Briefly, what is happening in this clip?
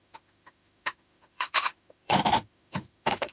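Irregular clicks and knocks of hard plastic parts of a hand-cranked rotary drum grater being handled, scraped and taken apart, a few knocks louder than the rest.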